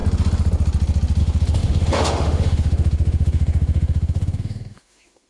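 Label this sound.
UTV engine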